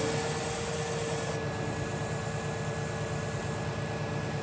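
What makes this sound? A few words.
hooklift truck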